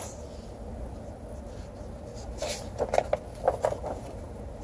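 Pages of a paperback picture book being turned by hand: a short crackling rustle of paper from about two and a half to four seconds in, over a faint steady room hum.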